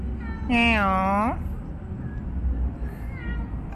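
A small child's drawn-out wordless vocal call, a whiny, meow-like sound about a second long that dips and then rises in pitch, about a second in, with a fainter short one near the end, over a low steady background rumble.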